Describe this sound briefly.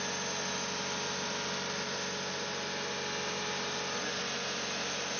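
Toyota Hiace 2.7-litre four-cylinder petrol engine running, revved up and held at a steady raised speed for long stretches.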